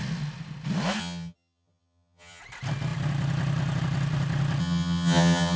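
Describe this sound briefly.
Yamaha MT-10's crossplane inline-four idling and revved in repeated short throttle blips, each falling back to idle, through Dominator aftermarket exhausts.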